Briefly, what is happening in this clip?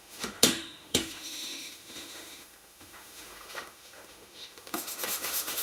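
Metal whisk and stainless saucepan clinking and scraping against a stainless steel mixing bowl as lemon curd mixture is poured in.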